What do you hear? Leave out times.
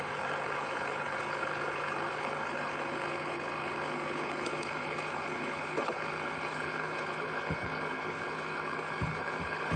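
ASUS X543UA laptop's CPU cooling fan running with a steady whine of several tones.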